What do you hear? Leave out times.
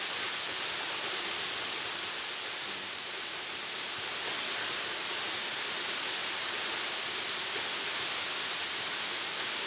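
Steady, even rush of a tall waterfall's falling water, unchanging throughout.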